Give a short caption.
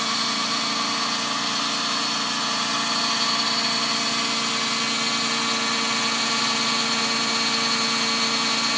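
Rose engine's belt-driven powered cutting frame running: a small motor and round drive belts spin the cutter in a steady whine with several held tones.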